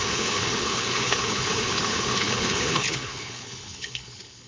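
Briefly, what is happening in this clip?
Electric stand mixer running steadily, its beater churning a bowl of freshly made butter in a stainless steel bowl.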